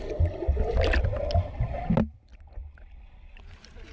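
Swimming heard underwater through a GoPro's waterproof housing: muffled churning and bubbling of water with a low rumble. It cuts off suddenly a little past halfway, leaving a much quieter hiss.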